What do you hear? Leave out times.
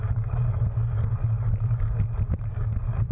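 Wind rumbling steadily on a GoPro's microphone while a cyclocross bike rides fast over grass, with frequent sharp clicks and rattles from the bike jolting over the bumpy ground.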